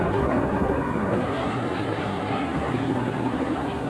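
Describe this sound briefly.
Helicopters flying overhead.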